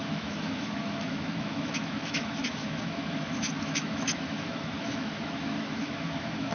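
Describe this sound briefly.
Wooden pencil scratching on paper in short, quick strokes while sketching, over a steady low hum.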